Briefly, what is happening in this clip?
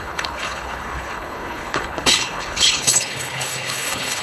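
Glass bottles dropped into a glass-recycling bank, clinking and smashing against the glass already inside: a few sharp knocks.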